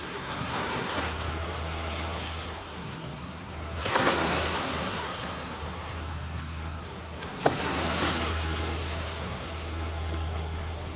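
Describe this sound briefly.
Small waves washing in over shoreline rocks, swelling and receding several times, over a steady low hum.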